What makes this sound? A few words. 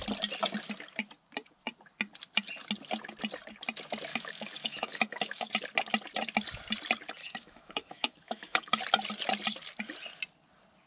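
liquid pouring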